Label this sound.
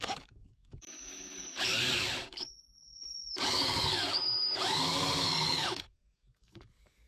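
engine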